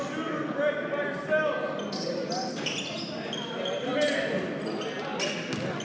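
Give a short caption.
A basketball being dribbled on a hardwood gym floor during live play, with a steady hubbub of shouting players and spectators echoing in the gym.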